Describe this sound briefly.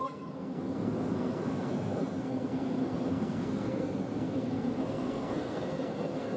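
Empty intermodal well cars of a freight train rolling past on curved track: a steady rumble of steel wheels on rail.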